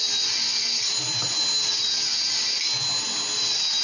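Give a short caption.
Uponor PEX expander tool running.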